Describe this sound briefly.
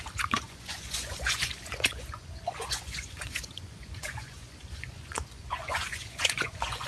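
Sharp clicks and snaps of a knife cutting a thin stick and of brush being pushed through, with wet, squelching footsteps on a muddy path.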